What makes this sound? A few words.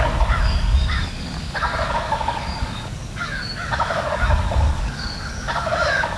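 turkey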